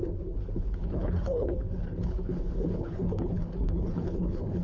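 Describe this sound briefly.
Continuous low rumble of riding noise from a cyclocross bike on rough off-road ground, heavy on the microphone, with scattered clicks and knocks.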